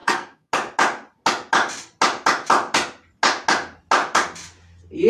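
A person clapping hands, about sixteen sharp claps in uneven groups over four and a half seconds, followed near the end by a short burst of voice.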